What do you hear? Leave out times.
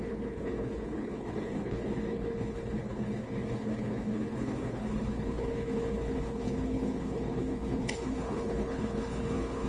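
2017 Volvo D13M inline-six diesel engine, a used 425 hp unit that the seller rates as running excellent, idling steadily on a test stand.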